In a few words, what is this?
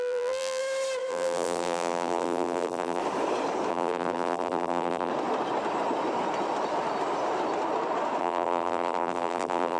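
steam train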